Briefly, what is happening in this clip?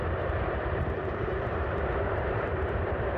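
A Boeing 767-300's jet engines running on landing.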